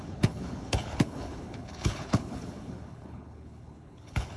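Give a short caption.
Aerial fireworks display: shells launching and bursting in a long series of sharp bangs, bunched in clusters with a few brief lulls. A steady rumble and crackle runs between the bangs.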